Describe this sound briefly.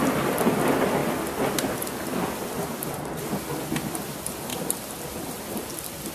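Thunderstorm with steady heavy rain.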